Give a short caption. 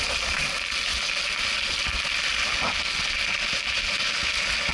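Mountain bike rolling along a leaf-strewn dirt trail: a steady crunching hiss of knobby tyres over dry leaves and soil, with rattles and knocks as the bike hits bumps.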